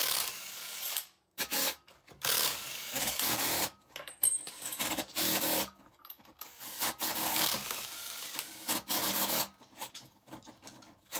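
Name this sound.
impact wrench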